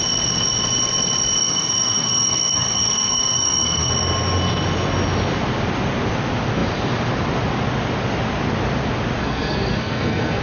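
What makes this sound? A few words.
altar bell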